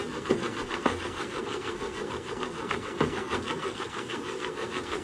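A Jiffy Pop foil pan being shaken back and forth over a camp-stove burner, rattling on the wire grate about four to five times a second. The butter and unpopped kernels are swishing inside, with no popping yet.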